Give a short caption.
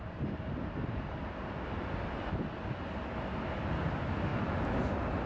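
Jet airliner engines running, a steady roar with a faint high whine, mixed with wind buffeting the microphone.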